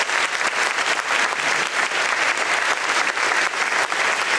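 Audience applauding steadily: dense hand-clapping from a concert audience at the close of a choral piece.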